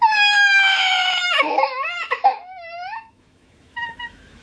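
Toddler girl crying in a meltdown: one long, high-pitched wail, slightly falling, for about a second and a half, then wavering sobs that die away about three seconds in.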